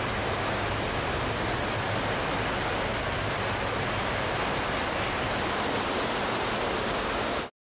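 Steady rushing of wind and churning sea on a cruise ship's open deck, with a low rumble underneath. It cuts off suddenly near the end into silence.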